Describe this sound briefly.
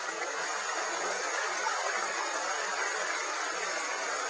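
Shallow river running over riffles: a steady rushing of water.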